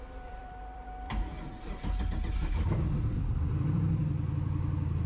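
Starter cranks briefly, and the twin-turbo LS V8 swapped into a Ford Mustang fires right up about two seconds in. It then settles into a steady idle.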